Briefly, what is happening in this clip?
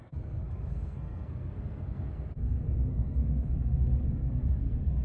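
Low rumble of a car driving, heard from inside the cabin.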